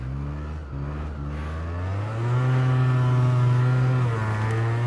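A mid-size mountain snowmobile's 400cc single-cylinder fuel-injected engine running under throttle through deep snow. Its note wavers, then revs up about two seconds in and holds higher and louder, easing off briefly near the end.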